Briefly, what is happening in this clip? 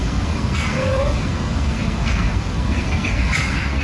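Birds calling outdoors over a steady low rumble.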